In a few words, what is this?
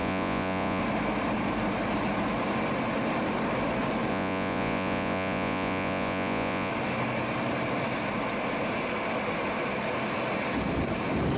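light aircraft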